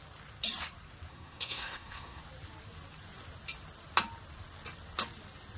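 Metal spatula scraping and turning sautéed bitter gourd (ampalaya) with kikiam and egg in a metal wok, about six short, irregular strokes. The dish is cooked, and this is its last stirring.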